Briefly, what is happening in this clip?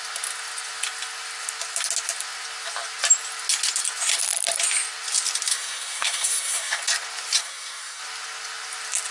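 Scattered light clicks, taps and rattles of hand work on a bare LCD panel: handling its backlight cable and tape and working a small screwdriver at the metal frame.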